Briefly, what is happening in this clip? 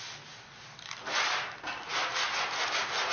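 Hand sanding across the bare metal of a Citroen DS trunk lid: quick back-and-forth rubbing strokes, broken by a few short pauses and several sharp knocks. The rubbing is guide sanding over a dent, to show up the ripples and high spots in the panel.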